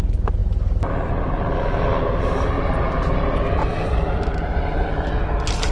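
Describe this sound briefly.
Steady low outdoor rumble from wind and road noise on a chest-worn action camera.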